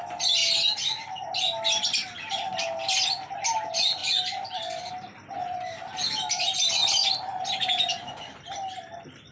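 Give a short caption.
Doves cooing steadily in a loft, with small birds chirping over them in repeated short bursts.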